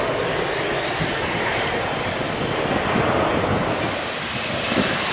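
Jet airliner's engines at takeoff power as it lifts off and climbs away, a steady rumble and hiss heard from a distance. Near the end the sound turns brighter and hissier.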